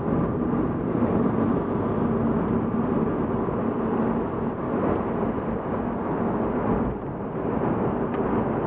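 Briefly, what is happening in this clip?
Volvo S40's engine and tyre noise heard from inside the cabin while driving through a road tunnel: a steady hum and road rumble.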